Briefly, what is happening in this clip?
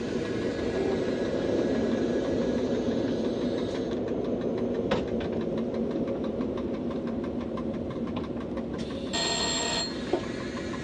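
Electric commuter train running, heard from inside the driver's cab: steady motor and wheel-on-rail noise.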